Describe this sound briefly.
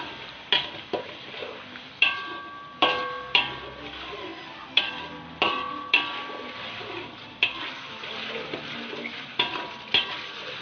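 Slotted metal spatula scraping and knocking against a metal wok while food is stir-fried, about a dozen irregular knocks over a steady sizzle. Several knocks leave a brief metallic ring.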